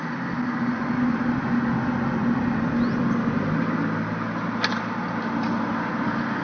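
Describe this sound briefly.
Road traffic with a vehicle engine running steadily.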